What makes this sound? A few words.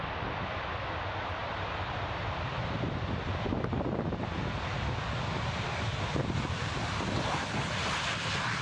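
jet engine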